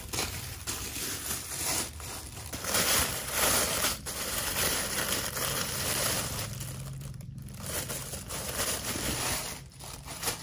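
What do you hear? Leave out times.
Thin clear plastic bags crinkling and rustling on and off as a child's hands pull vegetables out of them.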